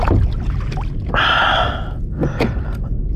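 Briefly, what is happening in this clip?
Kayak being paddled.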